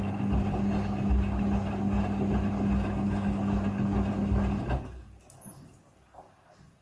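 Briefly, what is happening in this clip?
Midea front-loading washing machine running during a rinse cycle: a steady mechanical hum with water sloshing and churning in the drum.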